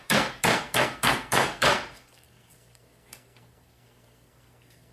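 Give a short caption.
Metal meat tenderizer mallet pounding thick pork loin chops flat on a glass cutting board.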